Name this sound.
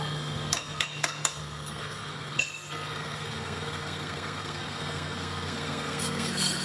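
lathe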